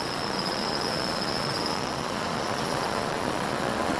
New Paltz, NY, USA - Plattekill and Main Street Corner
This is the main intersection of downtown New Paltz. It was taken outside the local Starbucks during a time where traffic was continuous and people were walking freely downtown. The recording was taken using a Snowball condenser mic with a sock over top to reduce the wind. It was edited using Garage Band on a MacBook Pro.